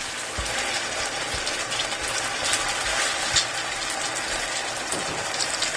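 Chicken pieces in red chili seasoning sauce sizzling and bubbling steadily in a frying pan as the sauce braises down, with a few light taps and scrapes of a utensil stirring.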